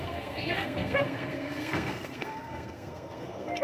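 Supermarket ambience: a steady low rumble with faint, indistinct voices in the background.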